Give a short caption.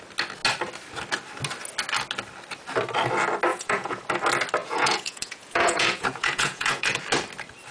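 LEGO bricks being pressed onto studded plastic baseplates and handled: irregular sharp plastic clicks and snaps, with a few stretches of rattling.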